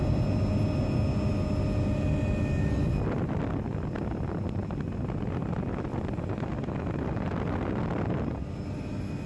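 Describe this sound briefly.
Helicopter engine whine and rotor noise heard from inside the cabin, steady with several held tones.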